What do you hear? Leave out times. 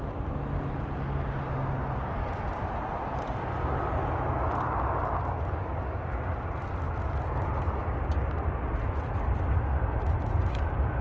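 Airbus A380 landing, its four Rolls-Royce Trent 900 turbofans running through the last of the approach and touchdown.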